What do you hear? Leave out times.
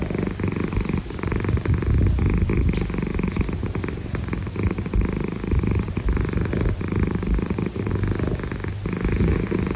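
Domestic cat purring faintly and steadily while being stroked on the head, a low, continuous purr.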